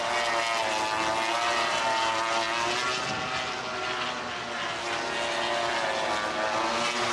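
MotoGP racing motorcycle's four-cylinder engine at full race pace, its note rising and falling in pitch again and again as it passes.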